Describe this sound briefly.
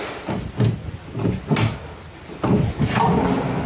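High-gloss drawers on Blum Tip-On push-to-open runners being popped open and slid out one after another: a run of uneven knocks and clicks from the fronts and runners.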